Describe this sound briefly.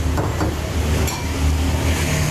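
An engine running with a loud, steady low hum.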